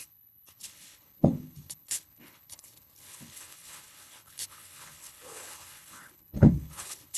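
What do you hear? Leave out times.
Aerosol spray-paint can spraying in repeated bursts of hiss.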